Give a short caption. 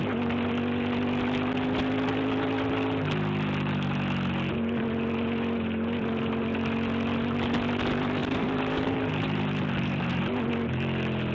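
Ducati motorcycle engine running under way with wind rush, its pitch dropping in steps at several gear changes.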